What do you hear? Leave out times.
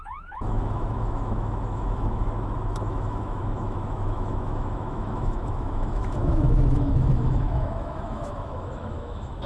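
Dash-cam audio.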